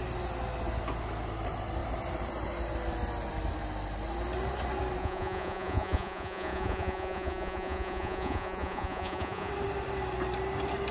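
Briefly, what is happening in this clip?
Heavy diesel engine and hydraulics of an excavator working, a steady low rumble with a whine that dips and comes back up in pitch several times as the load changes.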